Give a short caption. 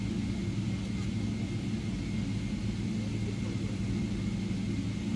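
Steady cabin hum inside a Boeing 777-300ER as it taxis, its GE90 engines running low with a faint steady high whine over the drone.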